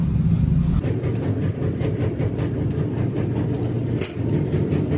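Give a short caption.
Electric-motor-driven sheet-metal roller machine running with a steady hum, with scattered metallic clinks and taps as steel trowel blanks are handled and fed through the rollers.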